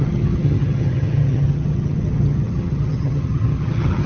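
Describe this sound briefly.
Busy street traffic: cars and motorcycles passing with a steady low engine rumble, and passers-by talking at times.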